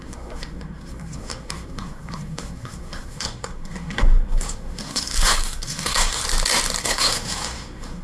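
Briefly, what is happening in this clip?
Hockey trading cards and opened foil pack wrappers being handled and sorted by hand: soft rustling and crinkling.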